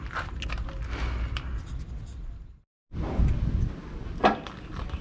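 Hand tools clicking and scraping against metal while prying at a stuck seal on a tractor's diesel fuel injection pump: scattered light clicks, with one sharper click a little after the sound drops out briefly about two and a half seconds in.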